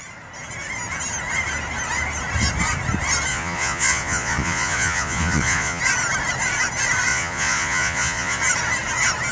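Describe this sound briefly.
Large flocks of geese flying overhead, many honking at once in a dense, continuous chorus.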